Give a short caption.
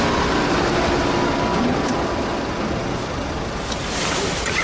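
Hyundai sedan driving by, a steady engine and tyre noise that slowly fades away.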